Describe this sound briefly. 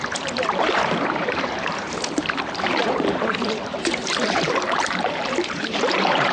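Kayak paddle strokes.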